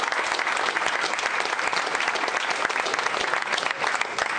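An audience of many people clapping, dense and steady, beginning to thin out near the end.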